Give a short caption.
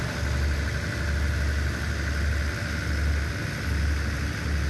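Diesel engine of a standing passenger train idling: a steady low throbbing drone with a constant higher whine above it.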